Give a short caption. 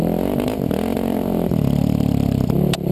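Yamaha dirt bike engine heard close up as it is ridden, its pitch rising and falling over and over as the throttle opens and closes.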